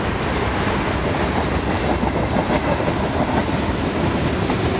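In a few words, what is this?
freight train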